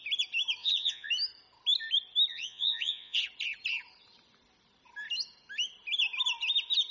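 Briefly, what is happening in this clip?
Oriental magpie-robin singing.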